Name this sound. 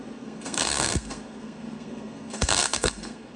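welder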